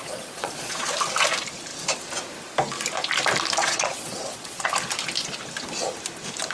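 Wooden spoon stirring a large stainless steel pot of sorrel steeped with spices and sugar. The liquid sloshes and swirls, with irregular light clicks of the spoon against the pot.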